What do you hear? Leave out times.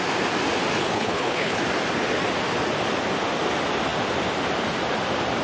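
Rushing water of a rocky river cascade, a loud, steady hiss of white water.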